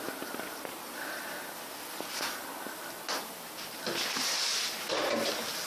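A cat playing with a toy on a string: scattered light taps and rustles, with a louder scuffle about four and a half seconds in.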